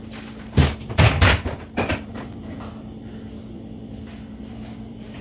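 Kitchen cabinet door being handled and shut, with four sharp knocks in the first two seconds or so, then only a faint steady hum.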